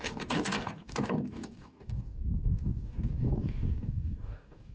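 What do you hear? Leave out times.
A redfish flopping and thrashing on the floor of a small flat-bottomed jon boat.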